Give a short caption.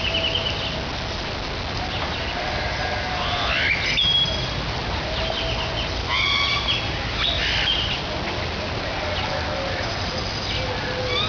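Small birds chirping and singing in short trills and calls throughout.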